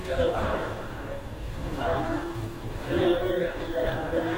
cologne, museum ludwig, media works - cologne, museum ludwig, Isa Genzken - video work
video work by Isa Genzken
media works at contemporary art museum ludwig, cologne
Cologne, Germany